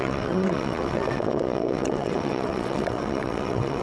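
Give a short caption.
Fireworks bursting: irregular booms, some in quick clusters, and sharp pops over a steady background rumble.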